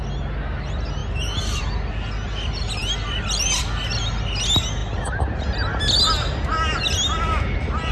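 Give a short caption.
Birds calling repeatedly over the low, steady rumble of diesel locomotives running at a standstill or slow crawl.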